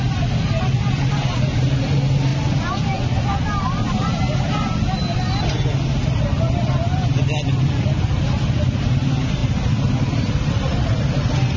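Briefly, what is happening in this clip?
A steady drone of many motorcycle engines running together at low speed, mixed with the voices of a crowd shouting and talking over them.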